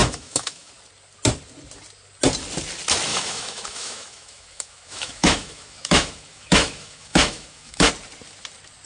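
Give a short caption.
Hooked blade chopping through palm frond stalks.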